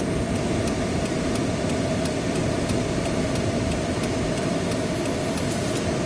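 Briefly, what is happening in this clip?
Steady car cabin noise heard from inside the car.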